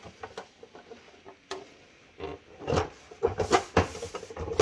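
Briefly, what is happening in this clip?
Plastic housing panels of a Philips EP 2200 espresso machine being handled and fitted back on.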